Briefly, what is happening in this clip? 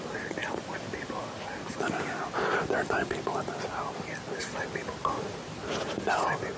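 Hushed, whispered conversation between men, speech too low for the words to be made out.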